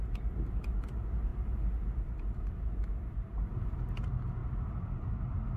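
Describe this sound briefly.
Steady road noise inside a moving car's cabin: a low rumble of tyres and engine at driving speed, with a few faint clicks.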